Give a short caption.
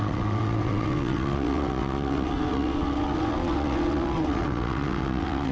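Motorcycle engine accelerating hard.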